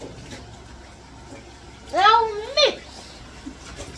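A voice saying a drawn-out, high-pitched "Now" about two seconds in, its pitch rising and then falling, over faint kitchen room noise.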